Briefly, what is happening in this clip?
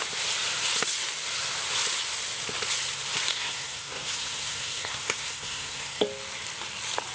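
Sauce, onions and meat sizzling steadily in a hot wok.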